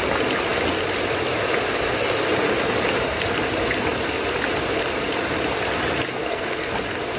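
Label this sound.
rain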